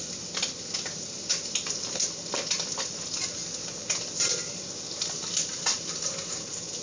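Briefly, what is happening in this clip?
Rockfish fillet searing in butter in a stainless steel skillet over high heat: a steady sizzle with irregular crackles and pops.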